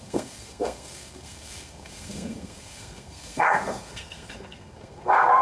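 Farm dogs barking in alarm at a fox going by: one sharp, loud bark about three and a half seconds in, then a longer spell of barking near the end.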